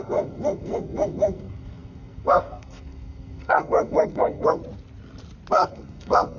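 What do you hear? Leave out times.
Dog barking in volleys at someone near its yard, guarding it: a quick run of about six barks, a single bark, another run of about five.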